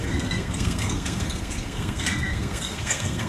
Wannsee, Berlin - marina, boats
Wannsee Berlin, marina, sailing boats, ringing rigs, a thunderstorm is approaching
(SD702, Audio Technica BP4025)